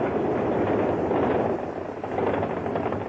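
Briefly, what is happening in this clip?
Space Shuttle Columbia's solid rocket boosters and main engines firing during ascent: loud, steady, crackling rocket noise.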